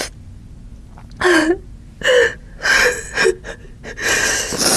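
A woman gasping in short, sharp breaths, some with a brief whimper, as she suffers the mouth burn of the extremely hot Paqui One Chip Challenge chip.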